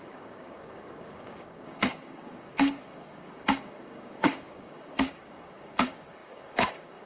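Seven heavy hammer blows on the top of an upright post, driving it into the ground, evenly spaced about three-quarters of a second apart, starting about two seconds in.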